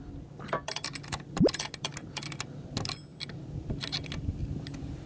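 Irregular metallic clicks and clinks of a hand tool and the loosened crankshaft pulley of a Porsche 996 Turbo engine as the pulley is worked off the crank. The loudest sound is one brief rising squeak about one and a half seconds in.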